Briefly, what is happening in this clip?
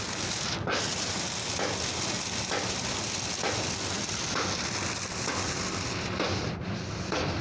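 Paper bag making machine with window-film unit running.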